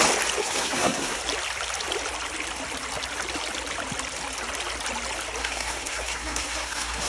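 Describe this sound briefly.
Water rushing through a breach in a beaver dam, a steady flow through the gap.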